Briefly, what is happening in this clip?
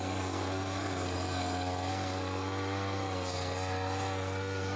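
Backpack brush cutter's small petrol engine running steadily at high speed, its pitch wavering and dipping slightly as the blade cuts through tall grass.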